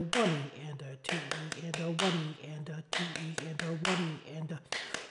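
Hand claps in an uneven march rhythm, some in quick pairs, clapping out a snare drum part over a man's voice counting the subdivisions aloud ("one-e-and-a, two-e-and-a").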